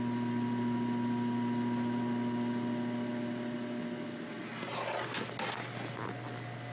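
Desktop computer case vibrating with a steady hum and a faint higher tone, which fades out about four seconds in. A few clicks and one sharp knock follow, the case or its panel being handled.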